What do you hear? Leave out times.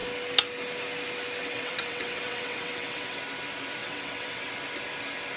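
Workshop dust extractor running steadily, with a few light knocks along the way.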